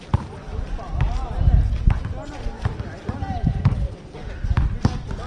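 Basketball bouncing on a hard court, a sharp thud at irregular intervals of about a second, with people's voices in the background.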